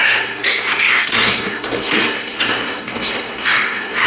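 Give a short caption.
French bulldog breathing noisily in short, hissy snorts and snuffles while playing with a rubber ball, with a few sharp clicks of its claws on the tile floor.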